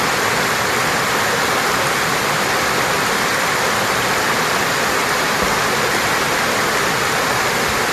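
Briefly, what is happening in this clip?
Shallow stream running over stones: a steady, even sound of flowing water.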